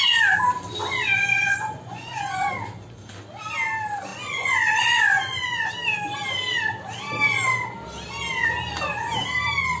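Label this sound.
kitten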